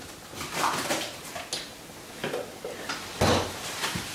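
Kitchen handling sounds: faint scattered clatter, then one sharp knock about three and a half seconds in.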